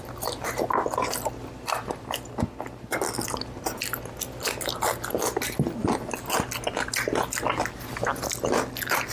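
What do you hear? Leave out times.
Crunching and chewing of crispy deep-fried pork: frequent, irregular sharp crunches of crackling skin with chewing between them.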